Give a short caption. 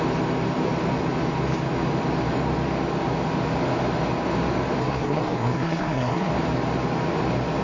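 Bombardier Q400 turboprop engine and propeller running steadily while the airliner taxis, heard from inside the cabin: a loud, even drone with several steady humming tones.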